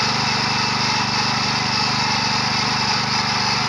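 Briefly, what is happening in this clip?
Yağmur YET 300 walk-behind tiller running steadily, its small engine working as the rotary tines churn through garden soil.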